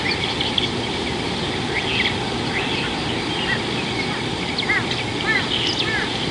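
Several birds chirping over a steady low background hiss. From about four and a half seconds in, one bird repeats short arching notes roughly twice a second.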